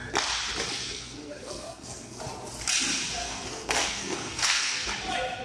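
A run of sharp cracks from hockey play on a sport-court rink: sticks, puck and boards being struck. There are about four loud hits, each ringing on and dying away over about a second in the hall.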